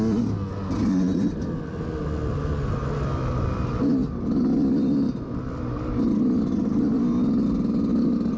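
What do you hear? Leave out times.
Yamaha YZ125 two-stroke single-cylinder dirt bike engine under way, revving up and falling back over and over as the throttle is worked on a rough trail. It drops away briefly a few times as the throttle is rolled off.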